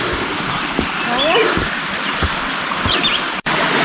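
Steady rush of a flowing creek, with a couple of soft footsteps and faint, brief calls in the background. The sound drops out for an instant near the end.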